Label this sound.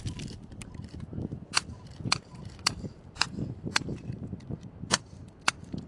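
hammer and chisel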